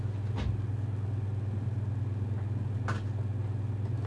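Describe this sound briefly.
A steady low hum, with scattered faint clicks and small knocks over it.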